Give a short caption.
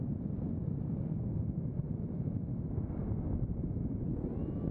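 Wind rushing over the onboard microphone of a radio-controlled model airplane in flight.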